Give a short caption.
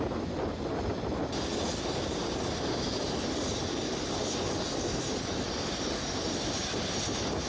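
Steady, loud roar of wind buffeting the microphone.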